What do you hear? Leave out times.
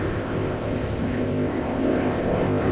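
Jet roar from fighter jets flying overhead.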